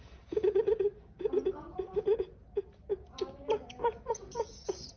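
Newborn baby monkey crying in short, repeated whimpers, with thin high-pitched squeals near the end.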